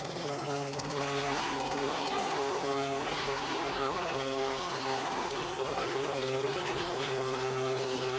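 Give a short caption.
Small helicopter hovering low over the ground: a steady engine-and-rotor drone whose pitch slowly sinks.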